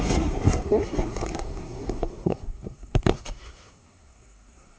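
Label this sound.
Lego pieces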